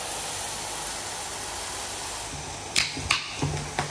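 Sliced pork belly sizzling steadily on a hot griddle, with a few sharp clicks about three seconds in.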